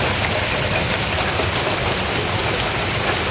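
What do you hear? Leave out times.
Steady rain falling.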